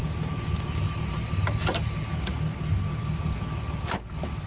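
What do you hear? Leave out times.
Low steady rumble of an idling car engine, with several sharp clicks of plastic trim being pressed into place on the liftgate.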